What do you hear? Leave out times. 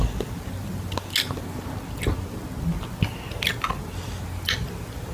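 A person chewing a very sour sweet close to the microphone.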